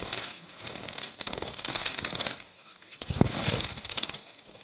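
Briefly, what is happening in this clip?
Budgies fluttering their wings in a wire cage as it is disturbed, with irregular rustling and several sharp knocks from the cage and clay nest pot being handled.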